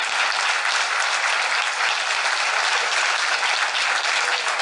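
Audience applauding: many hands clapping in a steady, dense round of applause.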